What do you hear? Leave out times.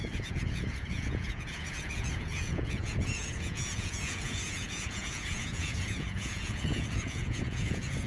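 A large flock of gulls calling over one another in a continuous, dense chorus of squawks. A low rumble runs underneath.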